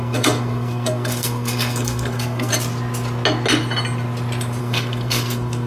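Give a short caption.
Acra tool and cutter grinder humming steadily, with scattered light metallic clicks and taps from tools being handled.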